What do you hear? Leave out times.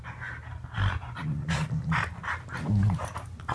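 Two dogs, a beagle and a curly-coated white dog, wrestling on a couch: repeated short low growls, with scuffling of paws and fur against the cushions.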